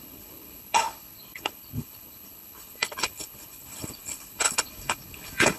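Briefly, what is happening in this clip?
Scattered light knocks and clicks of a pot and silicone spatula against a ceramic bowl as melted chocolate is poured and scraped out.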